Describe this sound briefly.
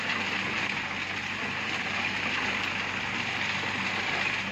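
Concrete mixer running steadily with stone aggregate and wet concrete churning inside.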